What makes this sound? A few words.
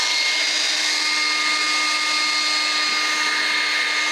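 leaf blower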